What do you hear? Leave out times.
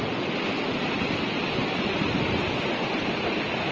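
A muddy mountain river in flood rushing over a wide stony bed: a steady, loud rush of water.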